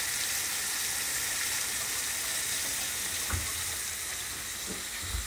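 Floured cubed pork cutlets frying in hot oil in a cast-iron skillet: a steady sizzle, with two soft knocks in the second half.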